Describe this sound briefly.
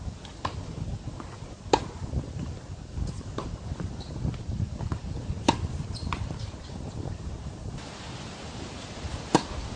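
Tennis ball being struck by rackets and bouncing on a hard court during rallies.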